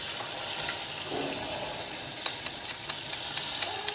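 Hot oil frying in a kadai, a steady sizzle. From about halfway through, sharp crackling pops come about four times a second.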